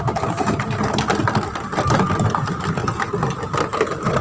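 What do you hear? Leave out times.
Rapid, irregular clicking and rattling over a steady high hum, like a small motorised mechanism running.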